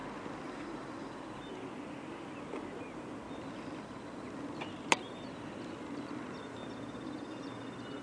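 Steady low outdoor rumble. One sharp click comes about four and a half seconds in, and faint high chirps, likely from small birds, sound near the end.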